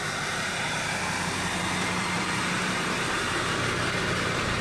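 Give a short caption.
LBZ Duramax 6.6-litre V8 turbo diesel of a 2006 Chevrolet Silverado, heard through a 5-inch straight-pipe exhaust.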